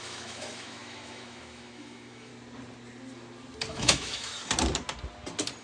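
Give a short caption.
Closet door being handled.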